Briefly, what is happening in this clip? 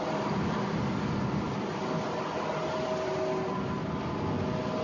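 John Deere combine harvesting soybeans, heard from outside the cab.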